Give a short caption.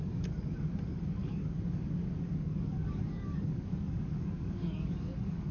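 Steady low cabin noise of a jet airliner in flight, with faint voices in the background.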